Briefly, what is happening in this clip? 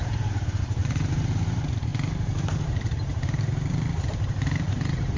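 Motorcycle engine running steadily at low speed on a rough dirt path, with a few sharp knocks and rattles from the bike over the bumps.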